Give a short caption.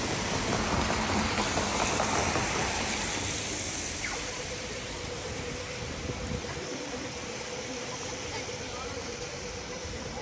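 Traffic on a wet city street.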